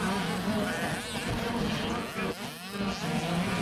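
Several 65cc two-stroke motocross bikes racing, their engines revving up and down with the pitch constantly shifting as the riders work the throttle. The sound dips briefly a little before three seconds, then comes back.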